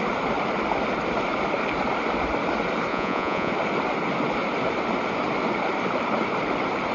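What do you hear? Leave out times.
Shallow snowmelt creek running over rocks: a steady, even rush of flowing water.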